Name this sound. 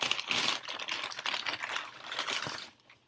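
paper bag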